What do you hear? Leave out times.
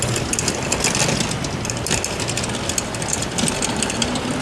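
Locomotive-hauled passenger train, an E200-class electric locomotive pulling Chu-Kuang express coaches, rolling out of the station with a steady low rumble.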